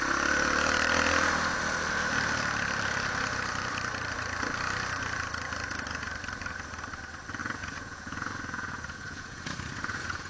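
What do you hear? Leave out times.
Off-road motorcycle engine running under way, its pitch stepping up and down with throttle and gear changes.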